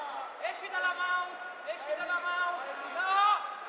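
Men's voices shouting in short, high-pitched calls, one after another.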